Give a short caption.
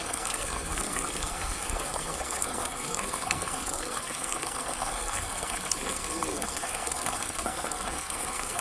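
Shallow water trickling steadily over a flat rock channel and spilling into a small pool; faint and even.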